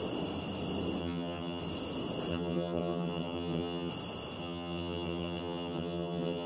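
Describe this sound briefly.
Crickets chirping in a steady night chorus, a continuous high pulsing trill. Beneath it runs a soft low rushing noise that swells and fades now and then.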